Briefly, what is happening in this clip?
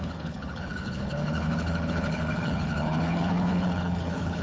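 Engines of a column of tracked military vehicles, self-propelled howitzers and articulated tracked carriers, driving past, the engine note rising and falling from one vehicle to the next.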